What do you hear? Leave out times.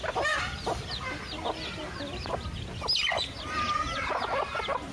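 Domestic chickens feeding: hens clucking in short arched calls while chicks give many thin, high peeps.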